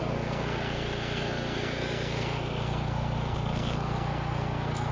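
The 149cc Kohler XT675 engine of a walk-behind string trimmer mower runs steadily at working speed while its spinning line cuts through tall, wet grass and weeds.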